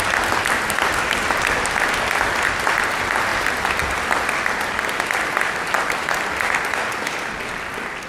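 Audience applauding in a concert hall, the clapping dying away about seven and a half seconds in.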